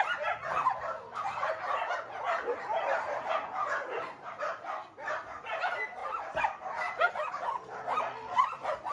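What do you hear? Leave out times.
A pack of many dogs barking and yipping over one another without a break, a crowded kennel chorus with some whining mixed in.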